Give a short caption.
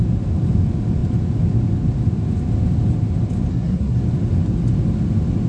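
Jet airliner cabin noise in flight shortly after takeoff: a steady low engine and airflow roar heard from inside the cabin, with faint steady engine tones above it.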